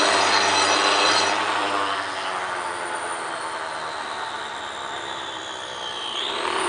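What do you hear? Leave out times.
Handheld electric angle grinder cutting into a stone block, with a high, steady whine under load.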